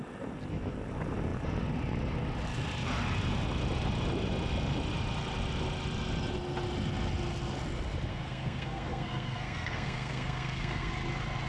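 After a brief dropout, a motorcycle being ridden along a road: its engine running at a steady cruise under a thick rush of wind noise on the microphone.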